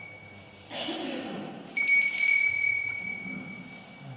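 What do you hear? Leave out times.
Altar bell rung at the elevation of the host after the consecration. An earlier ring is fading.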